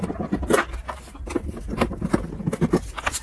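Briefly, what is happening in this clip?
Sped-up sound of the inverter's cover screws being worked loose by hand: a fast, irregular patter of small clicks and scrapes.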